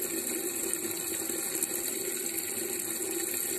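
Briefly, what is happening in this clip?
Hoover Keymatic washing machine's newly fitted drain pump humming steadily as it pumps water out.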